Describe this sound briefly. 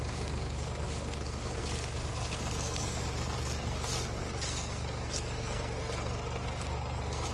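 Massey Ferguson 245 DI tractor's three-cylinder diesel engine running steadily while it tows a heavily loaded sugarcane trolley.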